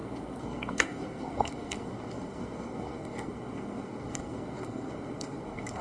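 Close mouth sounds of a man chewing soft raw fish sashimi, picked up by a clip-on mic, with a few short clicks, the loudest about a second in.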